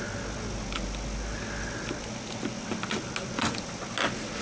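Small hard clicks and taps from a Nokia N73 phone and a small screwdriver being handled during reassembly: a faint click about a second in, then a cluster of four sharper clicks in the second half, one louder than the rest.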